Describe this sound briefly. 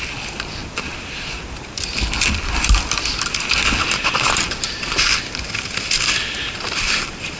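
Footsteps crunching in snow, with twigs and clothing brushing and rustling as a person pushes through snowy undergrowth.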